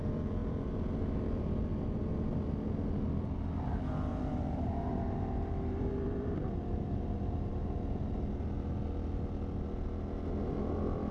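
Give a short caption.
Yamaha R1M sport motorcycle's engine running under way, its pitch climbing and dropping several times with throttle and gear changes as the bike accelerates past traffic, over a steady wind rush.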